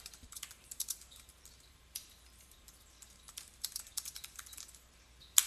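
Typing on a computer keyboard: a run of soft, irregular keystrokes, with one louder click near the end.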